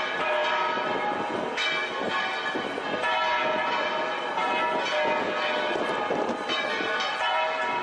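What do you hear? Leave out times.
Church bells ringing in a continuous peal, many bell tones overlapping, over the murmur of a large crowd.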